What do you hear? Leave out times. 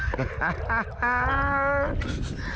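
Wind rumbling on the microphone.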